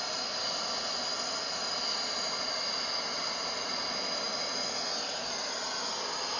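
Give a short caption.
Air-acetylene torch with a number 3 tip.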